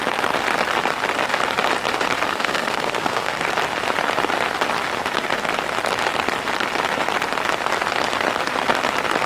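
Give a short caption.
Heavy, pouring rain falling steadily, a dense unbroken patter of drops.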